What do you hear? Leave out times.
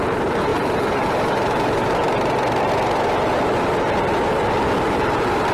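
Coleman mini bike's small single-cylinder engine running steadily while riding, a loud drone that holds a nearly constant pitch.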